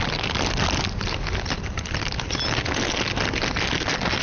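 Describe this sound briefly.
A small clear plastic zip bag of bolts and washers crinkling and rustling in the hands close to the microphone: a dense, continuous crackle of many tiny ticks.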